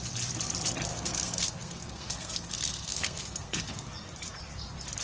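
Thin plastic bag crinkling in quick, irregular crackles as fingers handle and peel it open, over a steady low hum.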